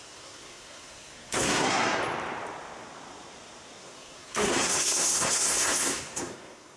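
Two shots from a PSL-54c rifle in 7.62x54R, about three seconds apart. The first is a sharp crack that echoes away over about a second. The second is followed by about a second and a half of loud, hissing, rushing noise that then drops off abruptly.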